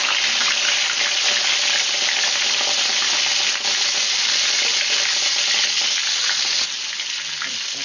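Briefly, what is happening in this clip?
Whole yellow croaker sizzling as it fries in hot oil in a wok: a steady, loud, crackling hiss.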